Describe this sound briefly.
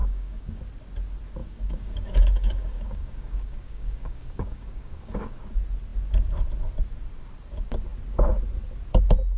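Hands fitting a steel rod through the pressed-steel mast and fork carriage of a vintage Tonka toy forklift. There are metal clicks, taps and short scrapes over handling thumps.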